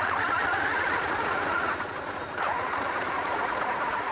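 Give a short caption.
Radio-controlled off-road car driving over gravel and grass, heard through its onboard camera: a rough, crackling run of motor, gears and tyres, with a few knocks from bumps.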